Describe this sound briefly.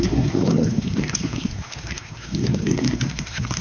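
Water trickling and dripping as a woven bamboo fish trap is handled and lifted out of shallow water, with irregular knocks and scrapes from the trap. It starts a moment in.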